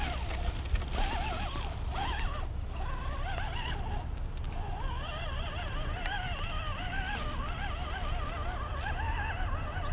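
Whine of an Axial SCX10 RC rock crawler's electric drivetrain as it creeps up a steep rock face, its pitch wavering up and down as the throttle and load change.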